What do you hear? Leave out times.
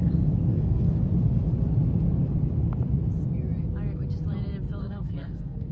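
Airliner cabin noise: jet engines running with a dense low rumble and a steady held tone.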